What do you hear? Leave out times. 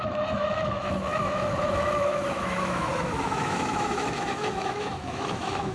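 H1 Unlimited hydroplane's turbine engine whining at full speed over a rush of noise as the boat runs past.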